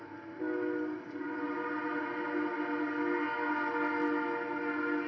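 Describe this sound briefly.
Freight locomotive's air horn sounding for a street crossing: a steady multi-note chord that dips briefly.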